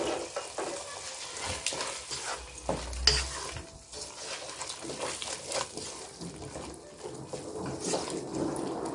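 Wooden spatula stirring a thick tomato and vegetable masala in a nonstick pot: wet stirring sounds with many small clicks of the spatula against the pan, and a low bump about three seconds in.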